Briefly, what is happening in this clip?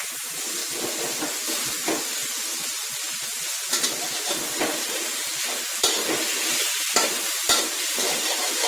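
Diced pork belly sizzling in hot oil in a wok as it renders out its fat. A metal spatula scrapes and knocks against the wok as the pork is stirred.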